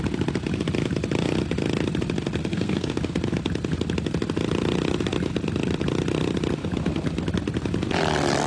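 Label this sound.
motorcycle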